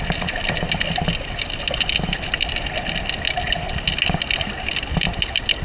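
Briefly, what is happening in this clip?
Underwater ambience heard through a submerged camera.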